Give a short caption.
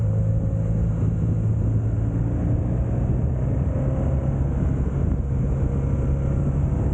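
BMW R 1200 GS Rallye's flat-twin boxer engine running under way, its pitch rising and falling several times with the throttle.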